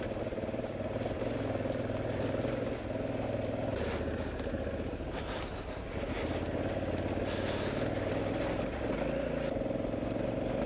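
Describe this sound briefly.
Honda Africa Twin's 1084 cc parallel-twin engine running under the rider at low speed on a rough track.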